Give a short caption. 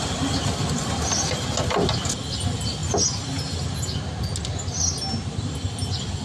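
A few sharp clicks and knocks of hard plastic air-cooler parts being handled, over steady outdoor background noise. After a cut, the background is louder and carries short, high chirps that repeat irregularly, with a couple more sharp clicks.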